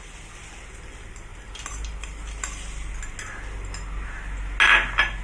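A spoon tapping and scraping against a small glass bowl as food is scraped out of it, with light scattered clicks and two sharp clinks close together near the end.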